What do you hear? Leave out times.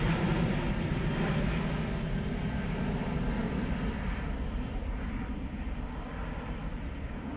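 Four-engined Boeing 747 jet climbing out at take-off power and passing low overhead.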